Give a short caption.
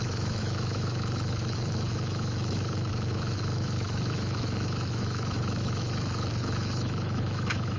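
Drag-racing motorcycle engines.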